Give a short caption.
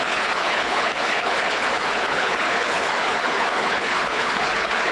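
Audience applauding, a steady, even clapping that holds at the same level throughout.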